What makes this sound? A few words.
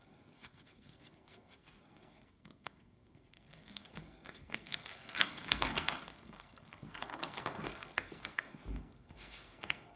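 plastic film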